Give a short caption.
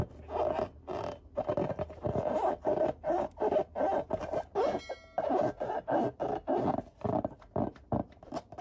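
Hands rubbing and squeezing filled latex balloons.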